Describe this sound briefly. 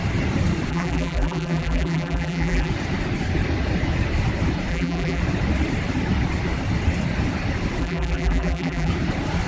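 Airliner cabin noise on the descent to landing: the steady low rumble of the engines and rushing air, heard from inside the cabin, with a faint thin hum above it.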